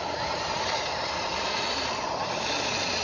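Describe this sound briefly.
Electric motors and geared drivetrains of RC scale crawlers whining steadily as they drive through mud, the pitch drifting up and down with the throttle.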